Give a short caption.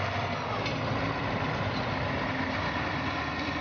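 UAM215 rail maintenance vehicle with a crane passing close by under its own engine.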